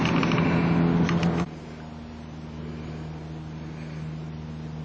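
A steady low machine hum with a few faint steady tones. It is louder at first, with a few light clicks, then drops sharply in level about one and a half seconds in and carries on quietly.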